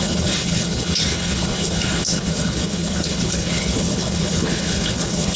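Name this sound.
knife chopping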